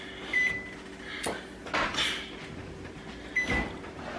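Microwave oven running with a steady hum. It gives two short high beeps, about half a second and three and a half seconds in, and there are a few sharp knocks, the loudest about two seconds in.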